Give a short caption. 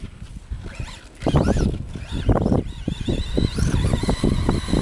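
Wind buffeting the microphone in uneven gusts.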